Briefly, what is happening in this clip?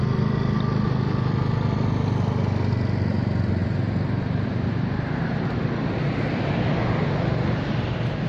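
An engine running steadily in the background.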